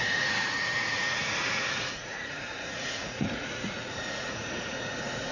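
Handheld hair dryer blowing with a steady motor whine, used to thaw a frozen holding tank in a travel trailer's underbelly; it grows a little quieter after about two seconds. A couple of faint knocks come in the second half.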